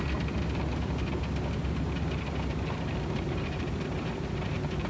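Steady engine and road noise of a car driving slowly, heard from inside the cabin.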